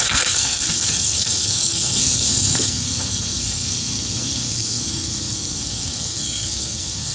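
Insects buzzing steadily in the trees, with a few sharp clicks and knocks at the start. About three seconds in the buzzing cuts off, leaving a faint steady outdoor background.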